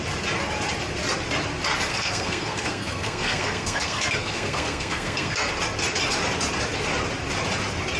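Irregular light clicks and taps from puja items being handled on a puja plate, over a steady background hiss.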